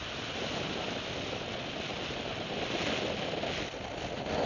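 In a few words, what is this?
wind noise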